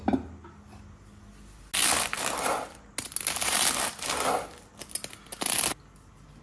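Serrated bread knife sawing through a crusty baguette on a wooden board, in four long strokes starting about one and a half seconds in, the crisp crust crackling under the blade. A short knock just at the start.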